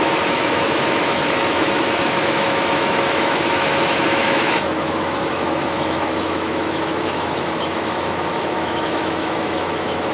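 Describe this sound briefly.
Plastic film processing machinery running steadily: rollers and gears rattling over a continuous hum with several steady tones.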